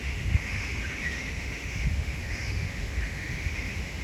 110台灣台北市信義區松山路678-1號 - 林下烏聲
林下烏聲